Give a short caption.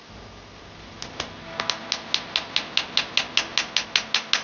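Hammer driving a thin pin into a clamped hardwood frame joint.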